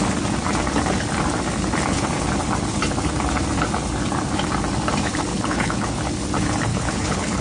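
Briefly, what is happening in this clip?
Adobo sauce with chicken gizzards and livers boiling in a stainless steel pan: a steady bubbling with a dense crackle of small pops.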